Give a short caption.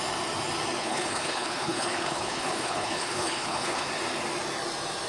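Handheld kitchen blowtorch burning with a steady hiss, caramelizing the sugar topping on a crema catalana.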